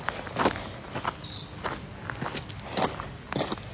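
Footsteps of a person walking over gravel and wet grass, a series of irregular steps about half a second apart.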